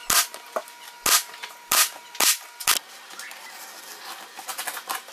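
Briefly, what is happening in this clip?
Pneumatic upholstery stapler firing staples through fabric into plywood: sharp shots in quick irregular runs, sometimes several in rapid succession.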